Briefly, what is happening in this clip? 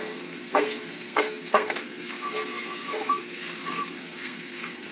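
Scrambled eggs sizzling in a cast-iron skillet while a wooden spoon stirs and scrapes them, with scattered knocks and scrapes of the spoon against the pan.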